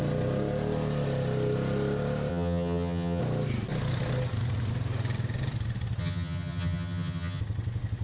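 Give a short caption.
ATV engine running under load through mud, its pitch rising and falling again and again as the throttle is worked.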